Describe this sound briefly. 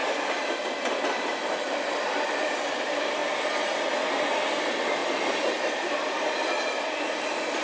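Covered hopper cars of a CN potash freight train rolling past close by: a steady, loud rumble and rattle of steel wheels on the rails.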